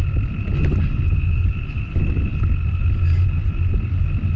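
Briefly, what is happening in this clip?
Riding a bicycle on a concrete path: a continuous low rumble of tyres and wind on the mounted camera. Over it, a steady high-pitched whine stops and starts several times.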